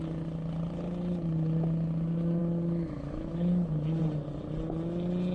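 Electric propeller drone of a Seagull Decathlon 122-inch RC plane, a Scorpion 6530 motor turning a 28x13 Falcon propeller, steady and heard from below as it flies. The pitch sags for about a second midway and comes back up. A single sharp click sounds about four and a half seconds in.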